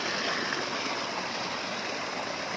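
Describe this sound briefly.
Irrigation water rushing along an earthen channel.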